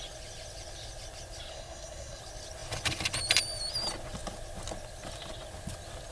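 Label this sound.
owl chicks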